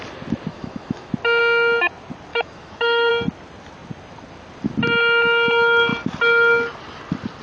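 Metal detector giving a steady beep tone in five separate signals of varying length, from short blips to about a second, as its search coil is swept over a dug-out clod of soil: it is signalling a metal target inside the clod. Small taps and rustles of the coil and grass between the signals.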